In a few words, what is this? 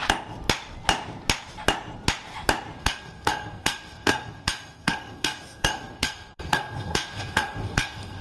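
hammer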